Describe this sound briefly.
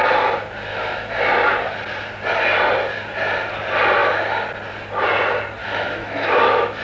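Heavy, rhythmic breathing.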